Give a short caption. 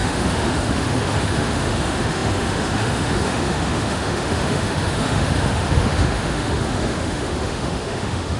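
Torrent of muddy floodwater from a river that has burst its banks, rushing through the streets and pouring over an embankment wall in a steady, loud wash of noise.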